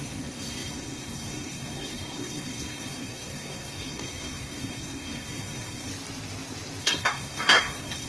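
Onion and capsicum pieces sizzling gently in oil in a wok over a low flame, a steady soft frying hiss. Near the end come a couple of light knocks.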